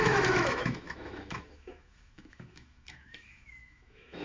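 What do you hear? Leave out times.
Electric sewing machine stitching through a curtain hem with a rapid needle tick.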